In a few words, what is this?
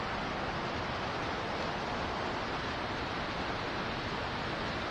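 river water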